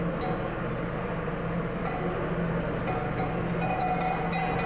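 Metal clinking and rattling from the hitch chain and yoke hardware as a yoked pair of oxen drags a stoneboat loaded with 4,400 pounds of concrete blocks; the clinks come thicker from about three seconds in. A low steady hum runs underneath.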